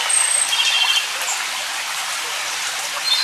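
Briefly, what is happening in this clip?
Birdsong from a Japanese robin and a blue-and-white flycatcher singing nearby.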